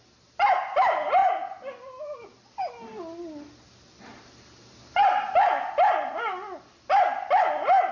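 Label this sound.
dog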